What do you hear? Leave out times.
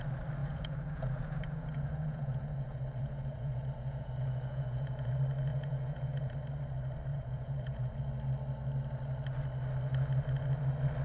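Honda X4 motorcycle's inline-four engine running steadily while riding along a city road, a continuous low drone with wind and road noise on the bike-mounted camera's microphone.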